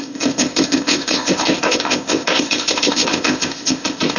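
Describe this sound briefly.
Wire whisk stirring a thick flour-and-date batter in a glass bowl.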